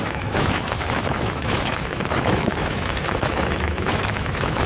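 Light rain falling, an irregular pattering with scattered sharp ticks of drops.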